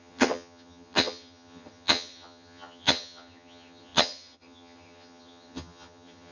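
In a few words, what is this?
hammer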